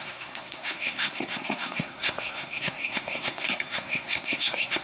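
Rubber bulb air blower squeezed over and over, giving faint, rapid, even puffs of air as it blows wet watercolor across the paper. A couple of soft clicks come about one and a half seconds in.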